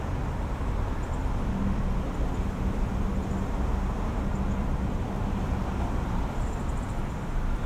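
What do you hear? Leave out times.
Downtown street traffic: a steady low rumble of passing cars.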